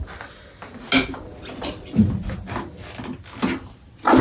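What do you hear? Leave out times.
Suzuki RM125 two-stroke dirt bike being kick-started: a click.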